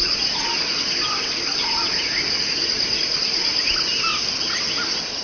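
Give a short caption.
Forest ambience: a steady, pulsing insect trill with many short bird chirps and two rising whistled bird notes.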